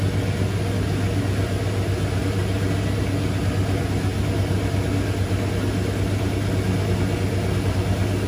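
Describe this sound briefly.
Bosch front-loading washing machine's drum motor running at a steady speed, a constant low hum, as the drum turns a single wool jumper in a long load-distribution rotation before the spin.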